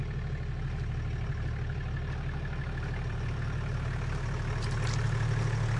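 Toyota LandCruiser Troopcarrier engine running steadily with a low hum, a little louder near the end, then cutting off.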